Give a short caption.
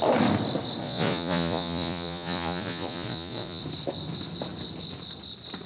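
Crickets chirping in a steady, evenly pulsing trill.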